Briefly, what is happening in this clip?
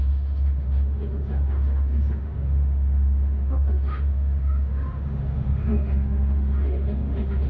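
SuperDong high-speed passenger ferry's engines running with a steady low drone while under way, with people's voices talking over it.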